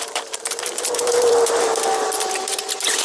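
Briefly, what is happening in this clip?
Handling noise: a rapid, irregular series of small clicks and crackles, with a few faint gliding whistle-like tones behind them.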